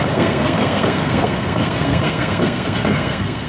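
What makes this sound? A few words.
freight train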